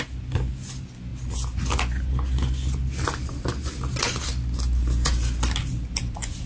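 Paper sticker sheets being handled and moved over a planner page: faint rustles and light scattered ticks, over a low steady hum.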